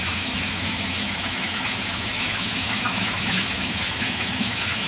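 Water running steadily from a kitchen faucet into a stainless steel sink, splashing over hands being rubbed and rinsed under the stream.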